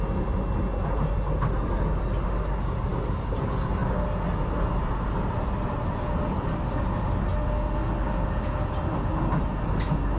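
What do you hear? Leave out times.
Singapore MRT East-West Line train running, heard from inside the passenger carriage: a steady low rumble of the wheels on the track.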